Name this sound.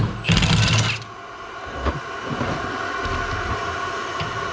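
impact wrench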